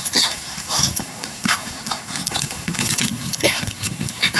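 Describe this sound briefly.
Footsteps walking on a dirt forest trail strewn with dry leaves and twigs, with irregular sharp crackles and crunches as each step lands.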